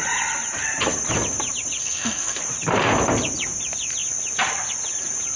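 Claw hammer prying a nail out of a wooden post: a couple of light knocks, then a loud grating creak about two and a half seconds in as the nail is levered out. Birds chirp rapidly in the background.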